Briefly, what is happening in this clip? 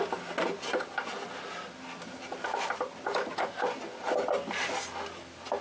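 Irregular clinks, clatters and knocks of metal parts and tools being handled on a workbench during reassembly of a Stihl TS400 cutoff saw.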